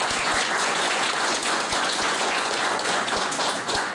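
Audience applauding, a dense steady clapping that dies down at the very end.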